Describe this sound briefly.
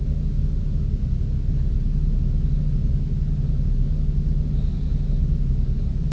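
A steady low rumble and hum.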